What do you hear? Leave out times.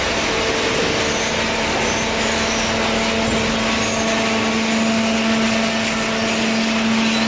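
Hydraulic waste-paper baler and its feed conveyor running: a steady machine hum with a constant low whine.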